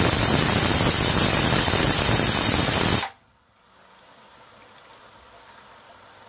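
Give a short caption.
Aluminium stovetop pressure cooker whistling.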